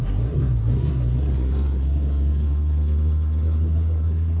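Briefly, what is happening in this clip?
Motor vehicle engines running close by, a low rumble that rises and falls in pitch.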